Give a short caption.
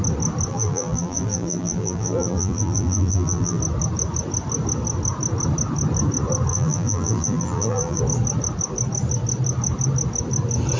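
Crickets chirping at night: a steady, evenly pulsing high-pitched chirp that keeps going without a break, over a low background rumble.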